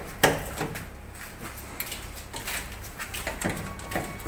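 Scattered clicks and knocks of hands handling filter parts and the filter housing of a screw air compressor, the sharpest about half a second in.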